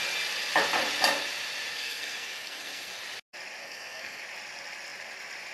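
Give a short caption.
Chicken and potato curry sizzling in a metal wok while a metal spatula stirs and scrapes the pan.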